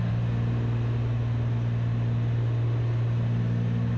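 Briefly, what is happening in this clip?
Cabin drone of a Cessna 310's twin piston engines and propellers in steady cruise, heard from inside the cockpit. A strong steady low hum.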